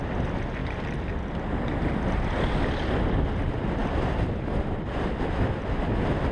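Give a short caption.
Loud, steady rush of wind buffeting the microphone of a handlebar-mounted camera on a road bike descending at speed.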